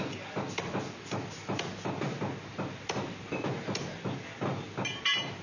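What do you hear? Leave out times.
Heavy meat cleaver chopping through goat ribs onto a wooden chopping block.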